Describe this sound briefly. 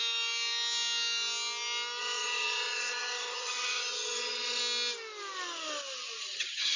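Handheld electric planer motor starting up and whining up to speed while shaving a wooden strip.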